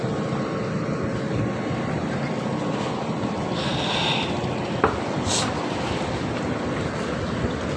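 Steady outdoor background of wind and lapping water with a faint, steady motor hum, like a boat engine running in the harbour. A single sharp click comes a little past four and a half seconds in.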